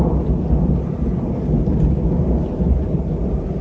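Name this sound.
thunder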